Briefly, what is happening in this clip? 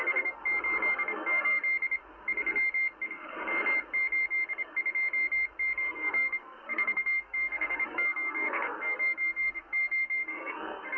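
The M12 Russian spy station's Morse code transmission, received on 14451 kHz by a Kenwood R-1000 shortwave receiver: a single high beeping tone keyed in fast dots and dashes over shortwave static that swells and fades.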